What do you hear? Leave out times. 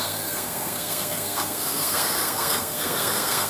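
Felt-tip marker drawing curved lines on an MDF board: faint rubbing strokes with a few light ticks over a low steady room hum.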